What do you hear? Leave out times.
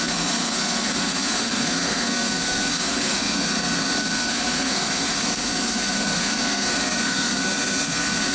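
TIG welding arc burning steadily on stainless steel, powered by an Everlast inverter welder: an even hiss with a thin steady high whine.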